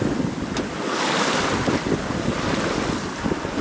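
Bow wave and wake rushing and splashing along the hull of a Nicholson 35 sailing yacht moving fast under sail, with wind buffeting the microphone. The rush of water swells about a second in.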